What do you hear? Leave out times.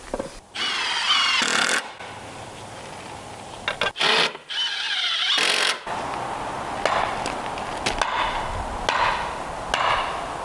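A wooden stake being driven into hard red clay and shale ground with a hammer.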